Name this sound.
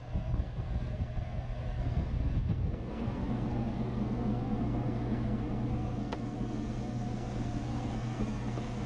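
motor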